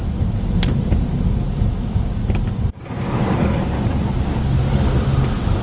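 Low road and engine rumble inside a moving car, as picked up by a windshield dashcam, with a few faint ticks. The sound drops out for a moment about three seconds in, then resumes.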